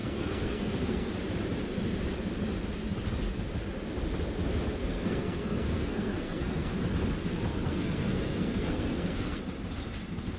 Poznan, Jana III Sobieskiego housing estate - building 21
(binaural) evening wander around vast housing estate. in front of building 21. it's warm. people sit on benches and echos of their conversations reverberate off the sides of high buildings. different sounds can be heard form the myriad of windows. coughs, groans, laughs, talks, radios. passing by a broken intercom. at the end of the recording i'm crossing a street and walk into a fright train that passes about two meters in front of me. (sony d50 + luhd pm01bin)